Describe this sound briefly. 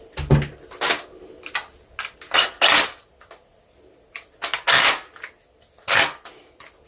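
Cordless impact driver run in short trigger bursts, driving and seating screws into a power tool's plastic housing. The bursts are irregular, mostly single or in quick clusters of two or three.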